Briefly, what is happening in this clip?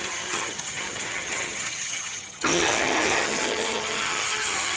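Pro Boat Impulse 26 RC boat running at speed: a high whine from its brushless electric motor over the hiss of hull and spray.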